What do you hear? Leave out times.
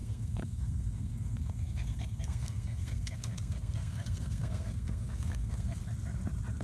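Six-week-old German Shepherd puppies panting and scuffling in the grass as they play.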